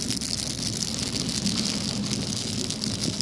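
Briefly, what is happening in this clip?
Dry common reed (Phragmites australis) plumes burning as tinder: a dense, fast, fine crackling of the flames through the fluffy seed heads, with a low steady rumble underneath.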